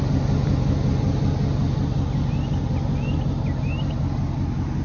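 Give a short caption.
1959 Cadillac Series 62's 390 cubic-inch V8 idling steadily.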